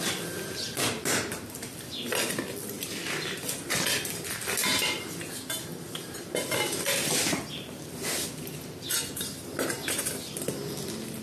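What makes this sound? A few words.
scraper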